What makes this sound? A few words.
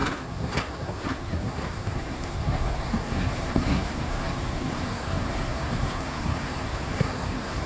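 horse hooves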